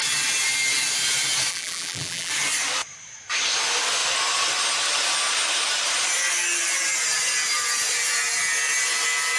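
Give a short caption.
Handheld angle grinder with a cutting disc running and cutting through steel tube, its motor pitch dipping and recovering repeatedly as the disc bites into the metal.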